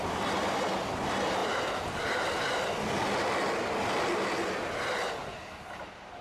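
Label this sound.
train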